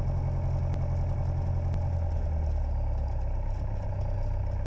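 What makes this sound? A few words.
aircraft engine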